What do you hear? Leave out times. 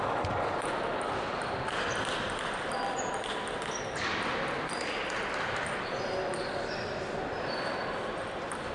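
Table tennis balls bouncing and clicking sporadically in a large, echoing gym hall, with indistinct voices talking in the background.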